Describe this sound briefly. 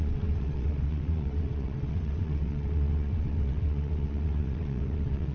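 Cabin noise inside an Airbus A350-900 airliner: a steady, deep rumble from its engines and airflow, with a faint steady hum above it.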